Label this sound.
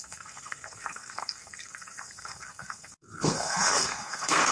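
ladle stirring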